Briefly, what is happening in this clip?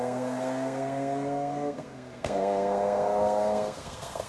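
Cars driven hard past one after another, engines revving up and dropping back at several gear changes.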